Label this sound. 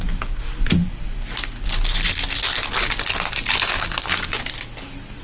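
card pack wrapper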